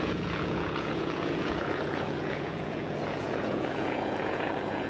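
Piston engines of a pair of propeller-driven warbirds flying past in close formation, a loud, steady drone.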